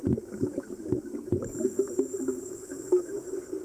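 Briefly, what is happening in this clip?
Muffled underwater gurgling and rumbling of scuba divers' exhaled regulator bubbles, heard through an underwater camera housing.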